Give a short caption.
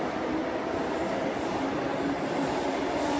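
Tangara double-deck electric train pulling out of an underground platform.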